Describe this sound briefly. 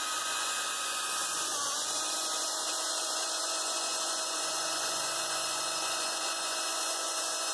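Electric drill spinning a homemade stretched-wire spiral paint mixer in a can of old oil-based paint.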